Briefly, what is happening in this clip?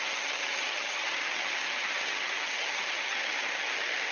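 Freewing L39 model jet's 80 mm electric ducted fan running steadily in flight, an even rushing whine mixed with airflow noise.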